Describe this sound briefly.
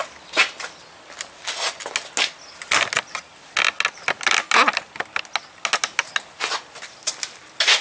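Irregular scuffs, clicks and knocks of someone moving about and handling things on a gritty concrete floor.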